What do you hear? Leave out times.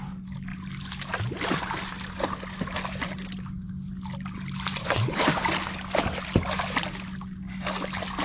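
Water splashing and sloshing around a kayak as a hooked fish thrashes at the surface, with short knocks and clicks scattered through and a steady low hum underneath.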